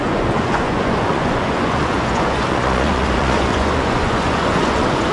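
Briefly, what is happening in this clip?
Creek water rushing over rocks in a shallow riffle: a steady, even rush.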